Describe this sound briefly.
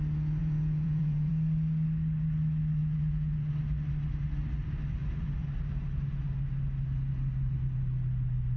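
Morris Mini's 1330 Cooper S A-series engine heard from inside the car on the move.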